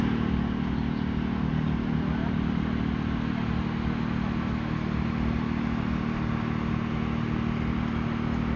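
Steady low hum of a running motor, holding one pitch, over an even rushing noise.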